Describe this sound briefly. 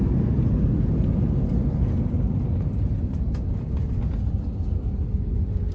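Jet airliner rolling out on the runway after landing.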